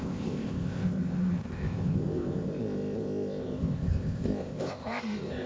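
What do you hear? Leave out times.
Several superbike engines running together. One holds a steady note while others are revved up and down again and again, giving overlapping rising and falling sweeps.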